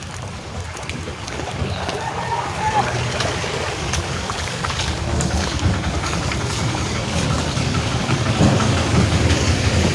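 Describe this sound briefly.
Rainwater running across a paved lane.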